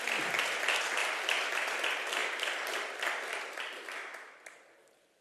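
Audience applauding, the clapping thinning and dying away to near silence over about five seconds.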